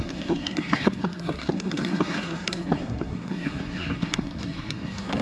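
Irregular clicks and knocks, about a dozen, as a spinning reel and rod are worked on a fishing kayak, over a steady low hum that stops about two-thirds of the way through.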